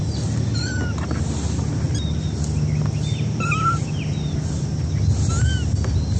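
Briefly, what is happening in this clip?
Young kittens meowing.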